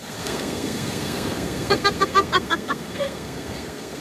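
Surf washing onto a sandy beach, with wind buffeting the microphone. About two seconds in comes a quick run of six or seven short pitched notes.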